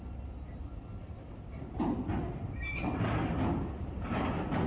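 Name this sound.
truck engine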